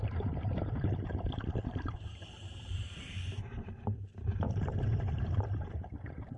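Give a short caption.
Scuba diver breathing through a regulator underwater.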